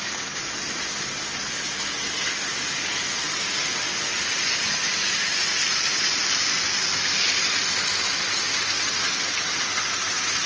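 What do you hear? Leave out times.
Several Märklin H0 model trains running on stamped-steel M-track: a steady metallic rolling hiss of wheels on the metal rails, with a faint steady motor whine underneath.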